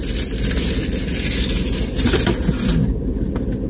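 Steady low hum of a car cabin, with a couple of faint clicks about two and a half seconds in.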